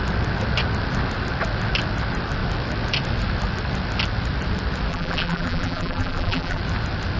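Walking with a body-worn action camera: a light tick about once a second, keeping time with the stride, over a steady low rumble of the rig and clothing rubbing against the microphone.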